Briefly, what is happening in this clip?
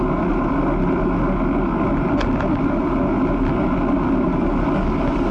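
Engine of the camera-carrying vehicle running at a steady cruise.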